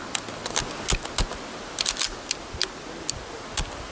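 Irregular sharp metallic clicks and clacks of a handgun being loaded and made ready: about a dozen of them, the loudest bunched together near the middle.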